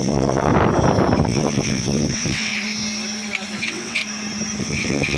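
Construction machinery running steadily with a constant hum and low rumble while wet concrete is placed on a rebar deck. There are a few light knocks and clatters, and the rumble dips briefly a little before the middle.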